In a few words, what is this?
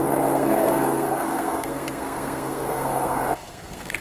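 wind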